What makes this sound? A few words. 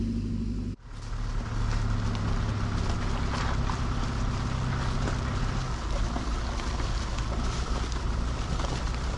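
truck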